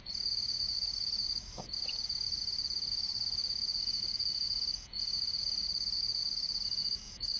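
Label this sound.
insects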